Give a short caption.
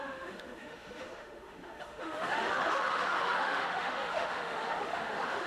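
Studio audience laughing: the laughter eases off.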